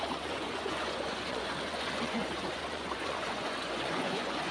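Shallow river flowing over rocks: a steady, even sound of running water.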